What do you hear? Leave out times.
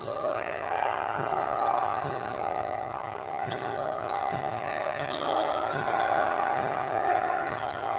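Basketball game sounds in a large hall: a ball bouncing repeatedly on the court amid a steady layer of players' and spectators' voices.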